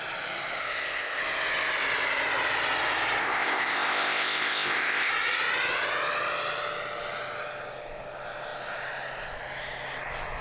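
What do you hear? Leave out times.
Turbine-powered Bell 412 scale model helicopter, with a Jakadofsky Pro 5000 shaft turbine, flying: a steady turbine whine with rotor noise.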